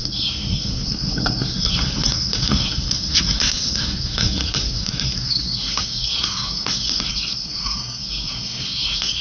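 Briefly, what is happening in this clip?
A steady high-pitched insect chorus.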